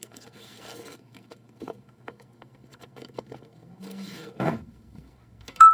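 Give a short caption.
Paper flaps of DIY split-flap display modules clicking over in irregular bursts of light, dry ticks.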